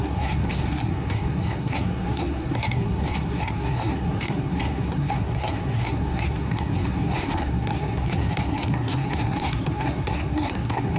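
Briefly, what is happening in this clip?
Plastic spoon stirring a thick paste in a clear plastic cup, ticking and scraping against the cup wall over a steady background hum.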